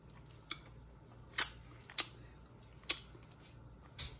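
Boiled shellfish shells cracking and snapping as they are peeled apart by hand, about five sharp clicks at irregular intervals over a faint low hum.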